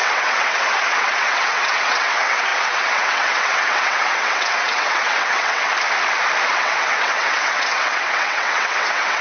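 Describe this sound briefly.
Theatre audience applauding steadily at full strength.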